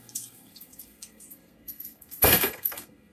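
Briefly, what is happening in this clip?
Water running and splashing in a commercial dishwasher, broken by several loud knocks and clatters.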